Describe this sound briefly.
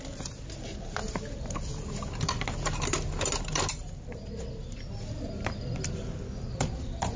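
Wooden pestle pounding green nhót (oleaster) fruit in a plastic bowl: irregular sharp knocks in clusters, with short pauses between them.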